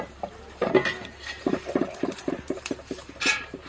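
Small knives scraping the skin off white radishes in short repeated strokes, quickest in the middle.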